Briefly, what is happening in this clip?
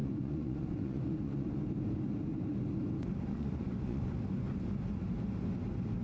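Steady low rumble of engine and airflow noise heard inside the cabin of a Boeing 737-800 on its landing approach, its CFM56-7B engines running and flaps extended.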